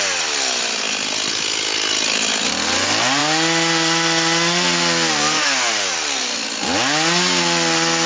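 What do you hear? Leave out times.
Stihl MS 180 two-stroke chainsaw with a freshly sharpened chain cutting rounds off a birch log.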